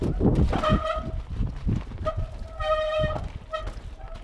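Mountain bike brakes squealing in a steady high tone. There is a short squeal about a second in, a longer one from about two to three and a half seconds, and a brief chirp after that, over the rumble and clatter of tyres on a rough, rocky trail. The brakes are wet from heavy rain.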